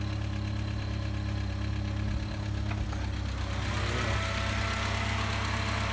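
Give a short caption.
Talbot Express van engine idling steadily.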